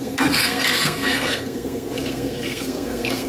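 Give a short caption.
A metal spoon stirring and scraping in an aluminium cooking pot of stock and coconut milk.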